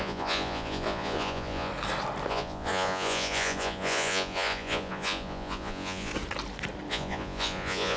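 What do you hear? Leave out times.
Wet, irregular eating sounds: chewing and lip smacks over mutton curry and rice, with fingers squelching and scraping through the rice as it is mixed by hand.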